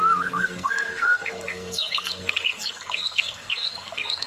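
White-rumped shama (murai batu, Medan type) singing a fast, varied run of short whistled notes and chirps, jumping between low and high phrases. A low steady hum sounds underneath and stops about halfway.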